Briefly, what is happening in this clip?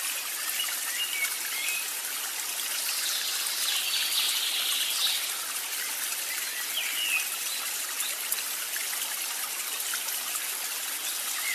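Steady rushing of running water like a stream, with short bird chirps now and then.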